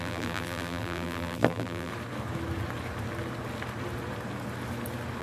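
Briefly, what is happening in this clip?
Glass noodles, pork and vegetables sizzling in a frying pan over a steady low hum.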